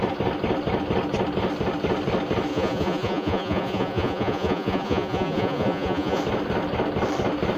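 An engine idling steadily: a fast, even pulsing with a steady hum underneath.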